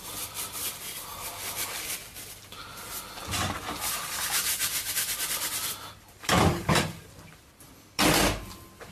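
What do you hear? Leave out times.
Dishes being washed by hand at a kitchen sink.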